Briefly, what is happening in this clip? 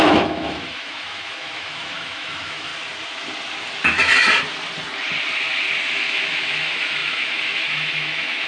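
Onions, tomatoes and dried red chillies frying in an aluminium kadai.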